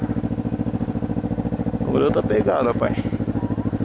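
Kawasaki Ninja 250R's parallel-twin engine idling steadily at a standstill, with an even pulsing beat. A short burst of voice comes about two seconds in.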